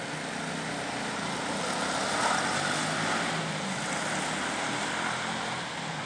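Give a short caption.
A motor vehicle passing by.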